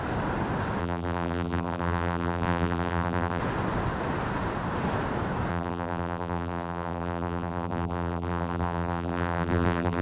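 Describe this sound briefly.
Wind rushing over the microphone of a small step-through motorcycle on the move, with its engine running underneath.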